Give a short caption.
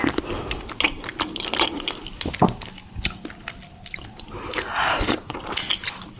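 Close-miked chewing of fufu dipped in palm nut (banga) soup: wet, sticky mouth sounds with many sharp smacks and clicks.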